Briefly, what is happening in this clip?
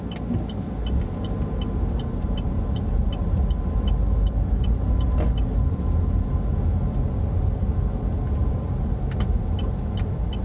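Car driving slowly, heard from inside the cabin: a steady low road and engine rumble.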